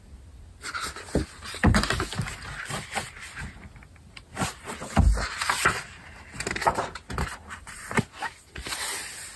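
Hardcover picture book being handled and its pages turned: scattered soft paper rustles, taps and knocks at irregular moments, the loudest about one and a half seconds in.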